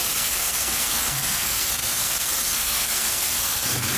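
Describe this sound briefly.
Gravity-feed paint spray gun hissing as it sprays candy paint at low air pressure.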